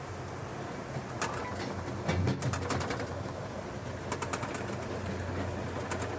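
Amtrak passenger train rolling over jointed track and switches: a steady low rumble with several short runs of wheel clicks and clacks, the loudest about two seconds in.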